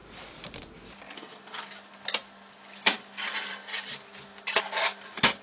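Metal clinks and knocks at a kitchen oven as a scored sourdough loaf is put in to bake: four or five sharp knocks in the second half, with rustling between them, over a low steady hum.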